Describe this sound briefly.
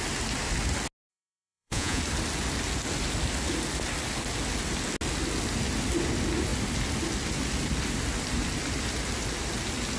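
Heavy rain pouring steadily.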